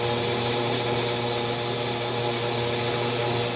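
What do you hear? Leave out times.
Grizzly G0602 CNC lathe turning a titanium spacer at 1200 rpm with a carbide insert tool: a steady hum from the motor and spindle, with several even tones under a hiss of cutting, unbroken throughout.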